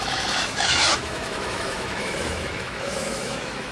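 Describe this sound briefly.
Wolves growling low and continuously in the dark, with several brief rushing sounds breaking over it.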